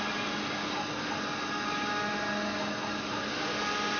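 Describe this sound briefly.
Small five-axis CNC router running, its spindle cutting a bust from a white block: a steady whine with several held tones under a cutting hiss.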